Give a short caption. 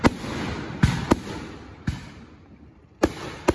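Aerial fireworks bursting overhead.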